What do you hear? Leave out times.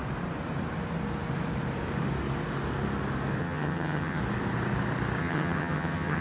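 Steady road traffic noise from cars and motorbikes passing on the street below, with a low rumble.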